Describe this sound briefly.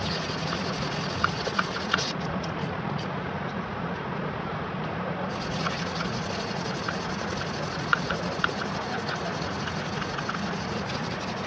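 A small blade scraping rust off a steel knife blade by hand, with scattered light clicks of metal on metal over a steady background noise.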